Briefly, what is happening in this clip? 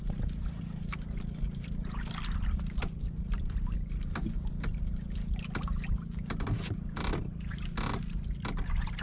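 Water lapping and gurgling against the hull of a small wooden outrigger boat over a steady low rumble, with irregular sharp knocks against the wood.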